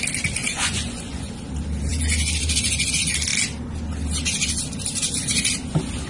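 Toothbrush bristles scrubbing a cat's teeth: rapid scratchy brushing in about four spells of one to two seconds each, with short pauses between them.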